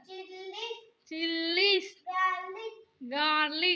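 A young girl's voice reciting words in a singsong chant: four drawn-out phrases with short gaps between them.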